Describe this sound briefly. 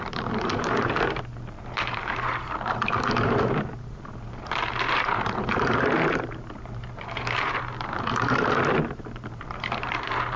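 Loose brown filling sliding from end to end inside a clear bottle as it is tipped back and forth close to the microphone.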